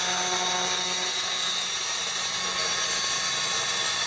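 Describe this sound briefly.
Kainuo 4003 handheld electric tile cutter (1230 W, 110 mm blade) running at speed and cutting through a glazed ceramic tile. A steady motor whine mixes with blade grinding, and its pitch wavers slightly under load.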